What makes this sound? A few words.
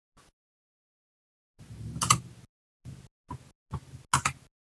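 clicks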